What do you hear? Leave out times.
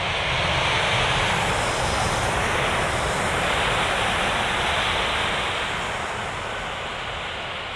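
Airliner passing close by.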